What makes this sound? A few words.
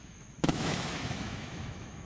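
fireworks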